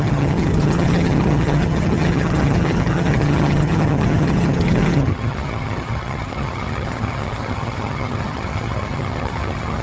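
Loud rumbling noise of a motorcycle being ridden through heavy rain. About five seconds in it cuts off suddenly to a fainter, steady hiss of rain falling.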